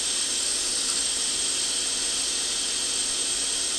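Steady background hiss with a few faint steady tones: the recording's noise floor, with no distinct sound event.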